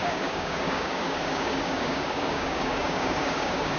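Steady rush of churned water from a moving boat's wake, with a low engine hum underneath.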